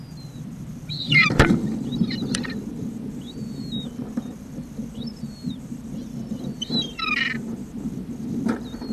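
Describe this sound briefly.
Gulls calling close overhead: a few loud, rough calls and many short thin high cries.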